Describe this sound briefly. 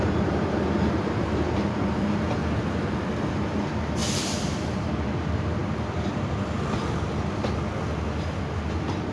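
Passenger coaches of the Eastern & Oriental Express rolling slowly past on the track, a steady low rumble of wheels on rails with faint clicking.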